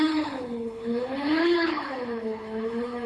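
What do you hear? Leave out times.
A long, unbroken, wordless wail that sounds like a single voice. Its pitch rises and falls slowly in two swells, like a siren.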